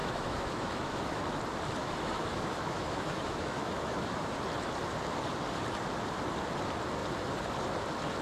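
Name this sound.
river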